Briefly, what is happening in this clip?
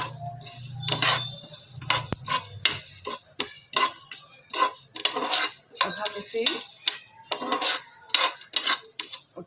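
Metal spoon scraping and stirring whole spice seeds around a flat tawa griddle in repeated short strokes as they dry-roast.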